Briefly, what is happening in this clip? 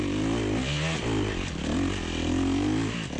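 KTM 250 SX-F dirt bike's single-cylinder four-stroke engine revving up and down under constant throttle changes as it is ridden up a rough trail.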